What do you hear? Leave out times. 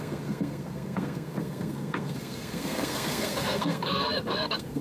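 Four-wheel-drive vehicle heard from inside the cabin, its engine running in a steady low drone.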